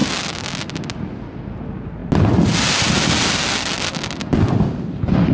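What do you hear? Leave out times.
Asgard SU 05-76 multi-shot firework cake firing, its shells bursting overhead one after another with sharp bangs.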